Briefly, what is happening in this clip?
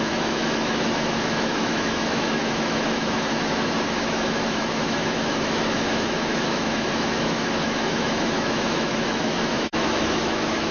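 Steady rushing running noise of a Vortex D1 Mono cook, quench and chill machine.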